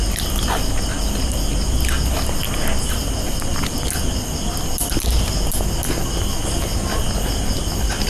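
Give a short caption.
Close-miked chewing of soft pav bhaji and bread roll, with many small wet mouth clicks and smacks scattered throughout.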